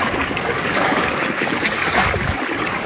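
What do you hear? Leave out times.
Steady rushing of river water flowing past.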